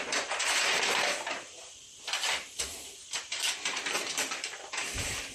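Soft, irregular rustling and clicking noises, with a short dull thump near the end.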